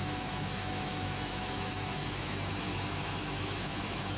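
Steady running noise of air compressor machinery, a constant hum under a broad hiss.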